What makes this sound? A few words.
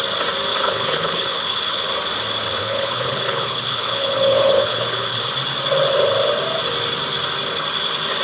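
lathe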